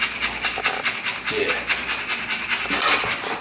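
Hand whisk beating cake batter in a metal mixing bowl, a fast steady run of scraping strokes, with a sharper knock about two and a half seconds in.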